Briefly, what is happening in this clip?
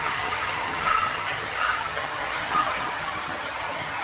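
Floodwater rushing through a flooded street: a steady gushing noise.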